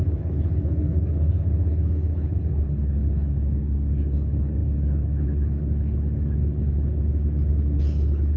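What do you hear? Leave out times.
Steady rumble inside a moving diesel regional train.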